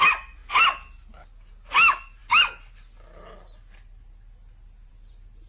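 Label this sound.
dog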